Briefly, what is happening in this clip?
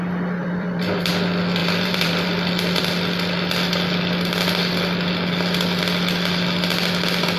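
Shielded metal arc (stick) welding: the arc crackling and spitting steadily as a coated electrode burns along the joint between two steel plates.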